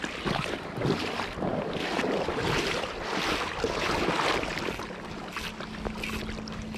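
Wind buffeting the microphone over a rushing river, with rough rustling and knocks as the fishing line and rod are handled, loudest in the first few seconds. A faint steady hum comes in during the second half.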